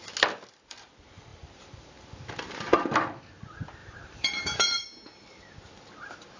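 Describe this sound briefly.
Pallet top boards being pried apart with a pry bar, the wood and nails creaking and cracking.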